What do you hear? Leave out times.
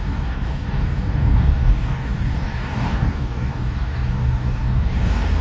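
Road noise of a car driving, heard from inside the cabin: a steady low rumble of tyres and engine.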